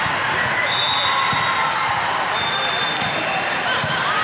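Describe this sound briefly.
Busy multi-court volleyball hall: many overlapping voices from players and spectators calling and chattering, with the knocks of volleyballs being hit and bouncing on the hard court. Short high squeaks recur throughout, from shoes on the court.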